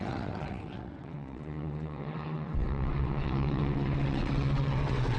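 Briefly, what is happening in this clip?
Propeller-driven warbirds flying low passes, among them a Hawker Hurricane Mk XIIA with its Packard Merlin 29 V12 engine, droning steadily.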